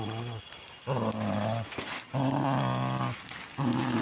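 A man growling and groaning in four long, low, drawn-out cries with short breaks between them, animal-like rather than spoken, from a person being restrained by others.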